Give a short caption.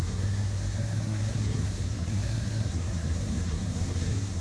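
Kawasaki KVF 750 Brute Force quad's V-twin engine running at low revs, its pitch rising and falling a little now and then, as the quad crawls through a muddy rut.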